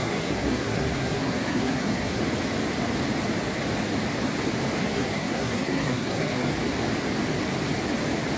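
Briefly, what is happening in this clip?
Steady rush of a mountain waterfall falling about 15 m through rocks.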